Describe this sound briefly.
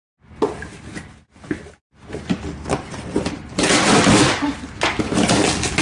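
Packaging being handled and torn open: a few light rustles.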